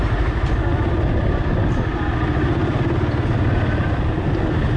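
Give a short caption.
Vehicle engine running steadily at low speed through a narrow street, with the hum and mixed noise of nearby traffic and street life.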